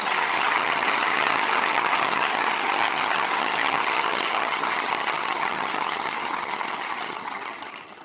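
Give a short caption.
A large audience applauding.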